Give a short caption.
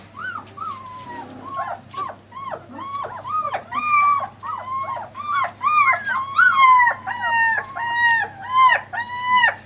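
German Shepherd puppies about three weeks old whining and crying in a long run of short, high-pitched, rising-and-falling calls, one close after another.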